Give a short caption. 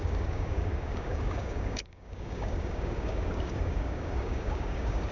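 Steady rush of high water pouring through an open dam, with a low rumble underneath.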